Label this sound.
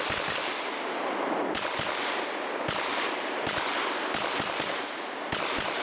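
shotgun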